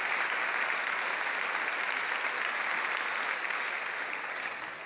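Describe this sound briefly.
Audience applauding.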